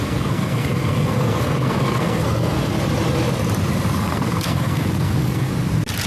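Steady low mechanical rumble, with a few faint clicks.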